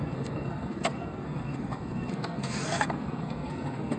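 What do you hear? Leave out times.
Hands handling the plastic cover and parts of an electric scooter's controller compartment.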